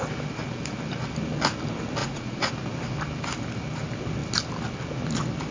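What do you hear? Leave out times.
Close-miked eating sounds: biting and chewing of a raw tomato slice and curried chicken and rice eaten by hand.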